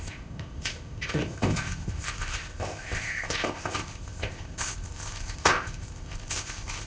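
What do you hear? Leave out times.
Thermaltake Riing 14 RGB case fans being unpacked by hand: plastic fan frames knocking and clicking against the box and a wooden desk, with packaging rustling, over a steady low hum. The knocks are scattered.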